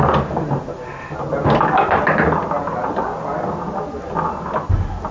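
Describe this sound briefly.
Foosball game in play on a Mascher table: the ball struck by the rod figures and the rods clacking and sliding, in bursts of quick knocks.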